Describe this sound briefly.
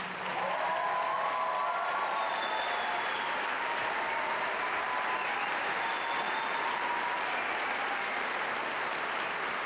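A large audience applauding steadily, with scattered voices calling out over the clapping.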